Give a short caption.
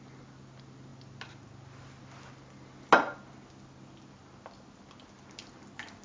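Plastic ladle scooping chicken and sauce from a ceramic slow-cooker crock onto a plate, with soft wet squishing.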